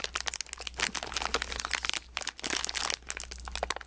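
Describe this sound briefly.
Foil blind-bag packet crinkling and crackling as it is handled in the hands, a dense run of irregular crackles.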